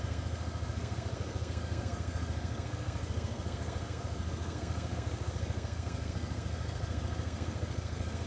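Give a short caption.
Motorcycle engine idling steadily, with no revving.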